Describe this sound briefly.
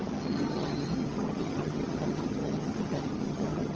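Steel wheels of a train car rolling along the rails with a steady rumble and clatter.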